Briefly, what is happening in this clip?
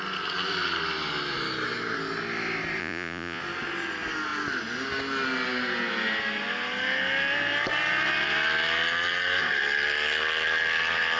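Several racing motorcycles' engines on a road course, revving up through the gears and easing off as they pass, their pitch rising and falling and overlapping.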